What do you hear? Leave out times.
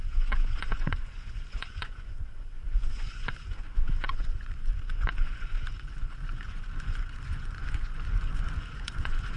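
Mountain bike descending a rough dirt and gravel trail, recorded on a bike-mounted action camera: heavy wind rumble on the microphone under frequent sharp clicks and rattles of the bike and tyres over rocks and ruts.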